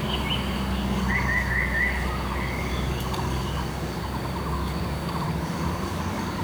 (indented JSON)
{
  "title": "545台灣南投縣埔里鎮桃米里 - In the woods",
  "date": "2016-04-19 06:31:00",
  "description": "In the woods, Bird sounds, Traffic Sound\nZoom H2n MS+XY",
  "latitude": "23.94",
  "longitude": "120.92",
  "altitude": "518",
  "timezone": "Asia/Taipei"
}